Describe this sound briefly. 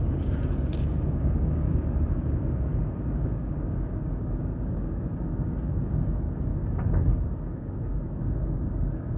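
A car driving, heard from inside the cabin: a steady low rumble of engine and tyres on the road.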